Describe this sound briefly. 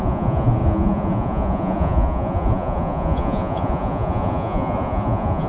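Yoro Railway 610-series electric train heard from inside the cab as it slows into a station: steady rumble of wheels on the rails.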